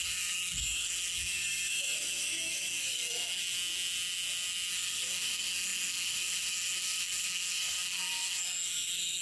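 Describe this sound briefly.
Permanent-makeup machine pen buzzing steadily as its needle works pigment into an eyebrow, with a high-pitched whine.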